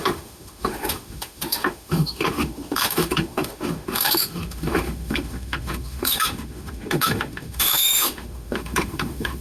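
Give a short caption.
Scattered metallic clicks, knocks and scrapes of a rusty Smith-Corona typewriter being dismantled by hand, its metal body cover worked loose and lifted off.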